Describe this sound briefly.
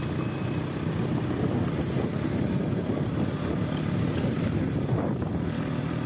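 Suzuki Samurai motorcycle's two-stroke single-cylinder engine running under way as the bike is ridden, its note shifting up and down with the throttle.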